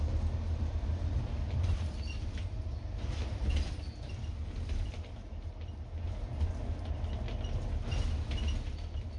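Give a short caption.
Scania N230UD double-decker bus's five-cylinder diesel working hard under way, heard from inside the passenger saloon as a loud low rumble. Occasional knocks and rattles from the body come through, and the drive eases off briefly a few times.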